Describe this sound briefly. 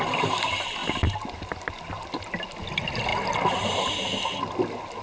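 Scuba diver breathing through a regulator underwater.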